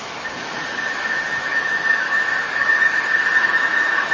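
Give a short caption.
A locomotive-hauled train of old Mk3 coaches approaches, its sound growing louder. Over its rumble runs a steady high-pitched tone from the wheels on the rails.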